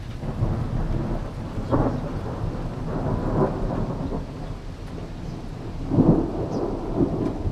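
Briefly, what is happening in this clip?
Thunder rumbling over steady rain.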